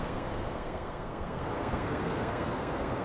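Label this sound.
hiss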